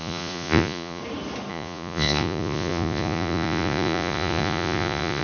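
Sharp built-in microwave oven being started: a click about half a second in, then a short beep about two seconds in, after which the oven runs with a steady hum.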